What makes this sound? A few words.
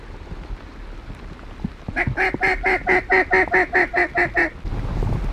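duck call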